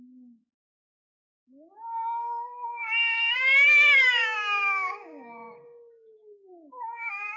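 Two tomcats caterwauling at each other in a territorial standoff before a fight. A short low call comes at the start, then a long wavering yowl swells to its loudest about three and a half seconds in and falls away, and another yowl starts near the end.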